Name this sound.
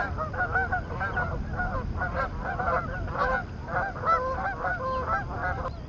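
geese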